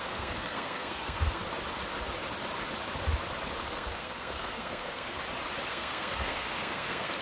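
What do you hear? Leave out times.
Small waterfall pouring over mossy rocks: a steady rush of falling and splashing water.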